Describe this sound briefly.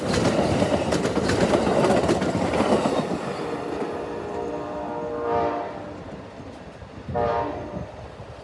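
Amtrak passenger train's air horn blowing for a grade crossing: a long blast, a short one and a longer one.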